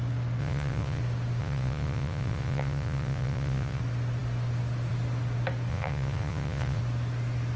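A steady low mechanical hum, with a few light clicks from a knife working through a raw chicken on a plastic cutting board; two sharper clicks come close together about five and a half seconds in.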